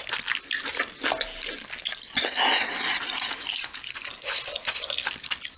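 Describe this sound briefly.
Close-miked eating: wet chewing and mouth sounds from a person eating spicy braised chicken stew with intestines, with four louder bursts as spoonfuls of food and sauce go into the mouth.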